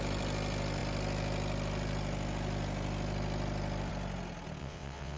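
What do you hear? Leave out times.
1948 Allis-Chalmers C tractor's four-cylinder overhead-valve engine starting without choke and running steadily.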